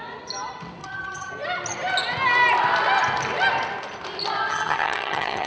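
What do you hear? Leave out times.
A basketball bouncing on a hardwood gym floor during play.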